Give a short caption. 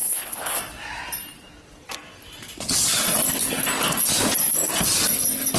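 Gloved punches and kicks landing on a long leather banana bag: a few strikes, a short lull.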